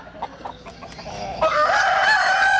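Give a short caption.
Roosters crowing several times.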